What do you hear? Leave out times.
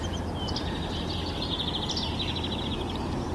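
Several songbirds singing over one another, with fast high trills and chirps following almost without a break, over a steady low background noise.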